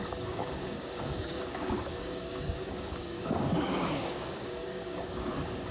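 A steady motor hum aboard a fishing boat, with wind gusting on the microphone. A splash of water against the hull comes about three seconds in.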